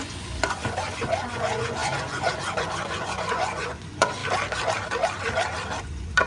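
Slotted spatula stirring a thick curry masala of onions and spices frying in a metal pot, with steady sizzling and a few sharp knocks of the spatula against the pot.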